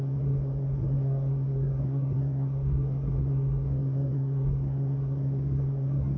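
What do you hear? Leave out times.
Helicopter heard from inside the cabin: the rotor and turbine make a loud, steady drone with a strong low hum, unchanging throughout.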